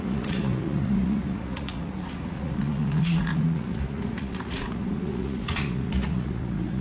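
Computer keyboard keystrokes, tapped one at a time at irregular intervals, as Blender shortcut keys are pressed.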